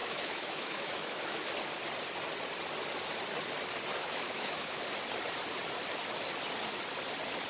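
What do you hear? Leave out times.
Rain falling steadily during a thunderstorm, an even hiss with no thunder.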